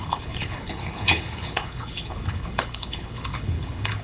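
A person chewing a mouthful of fries coated in cheese sauce, with irregular mouth clicks.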